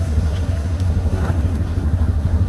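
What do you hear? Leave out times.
A motor vehicle engine idling close by: a steady low rumble with a quick, even pulse.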